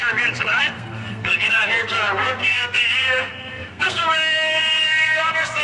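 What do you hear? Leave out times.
A man talking with crowd babble behind him.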